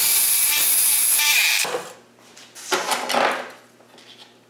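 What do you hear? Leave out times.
Small bench belt sander running while a spring-steel knife blank is ground against the belt.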